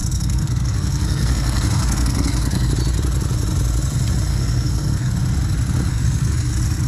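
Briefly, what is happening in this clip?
Ducati Hypermotard's L-twin engine running steadily, heavy at the low end, with no clear rises or drops in revs.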